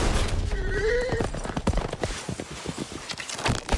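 A horse whinnies, a wavering call about half a second to one and a half seconds in, followed by a run of irregular hoofbeats.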